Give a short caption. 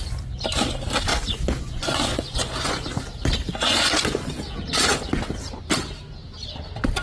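A mattock striking hard, stony soil and rubble again and again at an uneven pace, each blow a sharp knock. Between blows come longer scraping, crumbling passes as loosened dirt and stones are dragged and tumble.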